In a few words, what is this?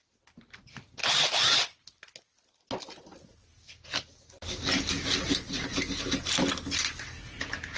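cordless drill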